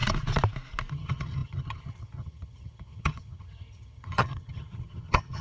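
Handling noise from a body-worn camera: irregular sharp knocks and bumps over a constant low rumble.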